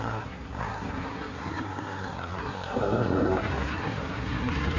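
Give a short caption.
Motorcycle engine running while the bike is ridden along a street.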